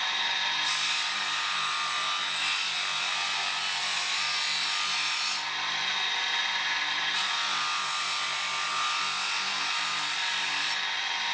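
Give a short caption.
Bench electric motor spinning a cloth buffing wheel, with a knife blade held against it to polish it: a steady motor hum under a rubbing hiss that comes and goes as the blade touches and leaves the wheel.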